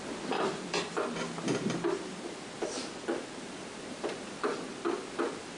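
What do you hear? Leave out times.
Stylus pen tapping and clicking on the surface of an interactive whiteboard during writing.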